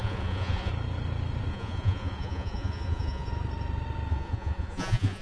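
Motorcycle engine running steadily under way, a low even hum heard from on board. About five seconds in, a sudden thump and a noisier hiss take over.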